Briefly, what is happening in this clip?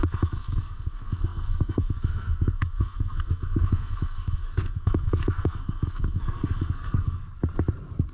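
Skis scraping and chattering over thin, tracked snow while skiing downhill, with wind rumbling on the camera microphone. Irregular clicks and scrapes of the ski edges go on throughout.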